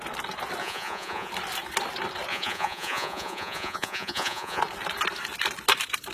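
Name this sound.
running water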